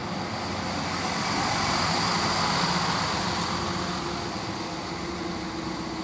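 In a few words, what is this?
diesel railcar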